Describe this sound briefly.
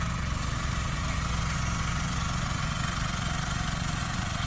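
Engine of a Shanding SD12 mini excavator running steadily while the machine is driven and worked.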